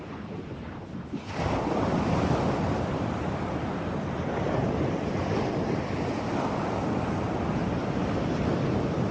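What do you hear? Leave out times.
Ocean surf sound.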